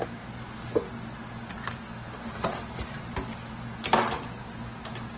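A kitchen knife tapping and scraping against the edge of an aluminium foil pan and its plastic lid as pie dough is cut around it: about half a dozen light knocks and rustles, the loudest about three and a half seconds in as the pan is lifted off the dough. A steady low hum runs underneath.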